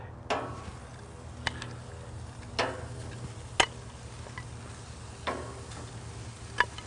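Metal grill tongs clicking against a gas grill's cooking grate as steaks are laid over high heat: sharp single clicks about once a second at uneven intervals, with a few close together near the end, over a faint steady low hum.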